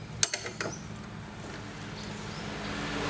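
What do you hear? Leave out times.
Passing road traffic.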